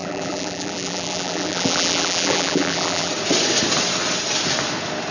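Close, hurried breathing of a person on the move, with scattered footsteps; the breath noise swells from about one and a half seconds in and a sharper step lands near the end.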